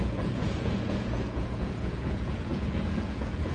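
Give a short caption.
Freight cars of a mixed manifest train rolling past close by: a steady rumble of steel wheels on rail, with a continuous rapid clatter of wheel clicks.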